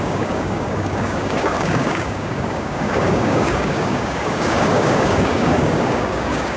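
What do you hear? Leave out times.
Mediterranean Sea waves breaking and washing over a flat rock shelf.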